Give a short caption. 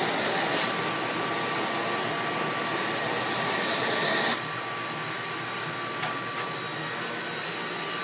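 Pressure washer spray hitting air-conditioning condenser coil fins: a steady hiss of water spray that swells and eases as the wand moves.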